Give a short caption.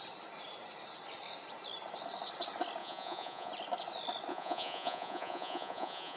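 Several small songbirds singing and chirping at once, quick high trills and twitters overlapping throughout, with a few louder calls standing out. A faint steady low hum runs underneath.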